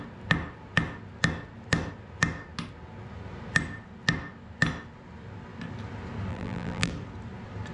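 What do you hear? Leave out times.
Hand hammer striking red-hot wrought iron on a steel anvil during forging of an axe head.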